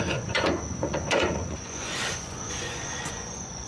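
Drum brake star-wheel adjuster on a 1965 Ford Falcon's front wheel clicking as it is turned with a tool, with several sharp clicks in the first second and a half, setting the shoe clearance. Crickets chirp steadily in the background.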